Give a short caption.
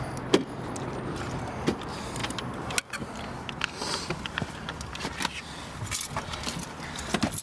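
A bunch of car keys jangling amid handling clicks and knocks while someone gets into a car.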